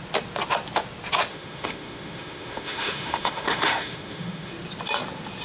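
Small clicks and taps of a brake master cylinder cap, a metal lid with a rubber diaphragm seal, being handled and turned over in the hands. The two sharpest clicks come about three and a half and four and a half seconds in.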